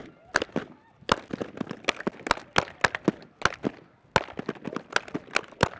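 A quick, irregular run of sharp knocks, about four a second with two short pauses, close on a body-worn microphone.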